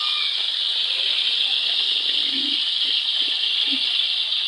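Whole Indian mackerel frying in a pan of hot oil, a steady, even sizzle.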